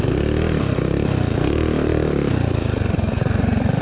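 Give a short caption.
Minibike's small single-cylinder engine revving up and easing off again and again under riding load, its pitch rising and falling.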